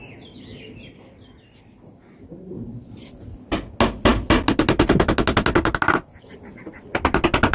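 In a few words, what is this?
carving chisel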